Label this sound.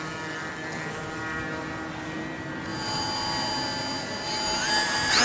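model airplane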